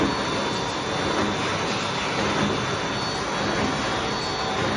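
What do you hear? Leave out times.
Nine-blade paper straw making machine line running at speed: a steady, dense mechanical din with faint high steady tones on top.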